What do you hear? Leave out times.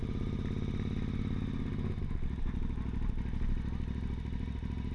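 KTM 950 Super Enduro's V-twin engine pulling away from a standstill and riding on along a gravel track, heard from the rider's helmet.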